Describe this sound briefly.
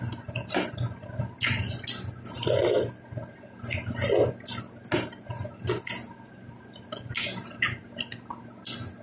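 Close-up eating sounds: chewing, lip smacks and short wet clicks.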